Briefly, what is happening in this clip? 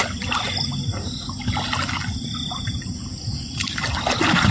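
Water sloshing and splashing as a person wades and swims through muddy floodwater.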